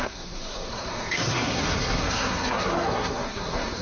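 A freight elevator's sliding metal gate clatters shut with a sudden rattle about a second in, over a steady low rumble.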